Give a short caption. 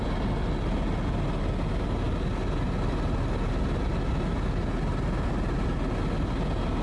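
Helicopter engine and rotor noise heard inside the cabin: a steady, unbroken drone with a few faint, steady high whines above it.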